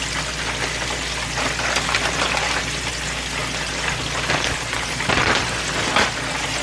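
Chicken wings frying in a skillet of oil: a steady sizzle, with a few sharp clicks in the second half, the loudest near the end.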